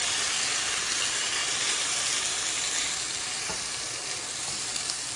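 Finely chopped onion paste frying in hot oil in a nonstick pan, a steady sizzle that gradually gets quieter, stirred with a silicone spatula.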